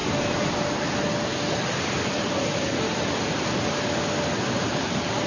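Swollen mountain river in spate, its fast white water rushing over boulders as a loud, steady roar.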